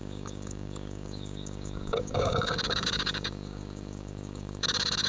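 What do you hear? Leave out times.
Inside a nest box: a steady electrical hum runs under faint high begging cheeps of great tit nestlings.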